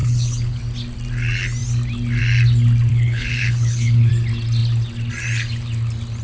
Vinarje, Maribor - village ambience
a cock, his distant colleague, flowing water, a man is testing his chainsaw, then the sound of a plane fills the valley.
(SD702 AT BP4025)
Maribor, Slovenia, 31 May, 10:15